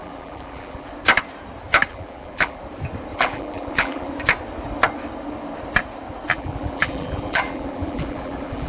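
About a dozen sharp knocks, a little under two a second, over the steady low hum of the well-drilling machine's motor; the knocking stops a couple of seconds before the end.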